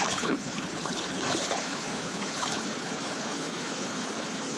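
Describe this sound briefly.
Steady rush of river water.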